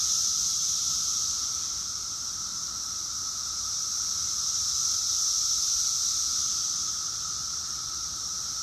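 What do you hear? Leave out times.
Dense chorus of Brood X periodical cicadas.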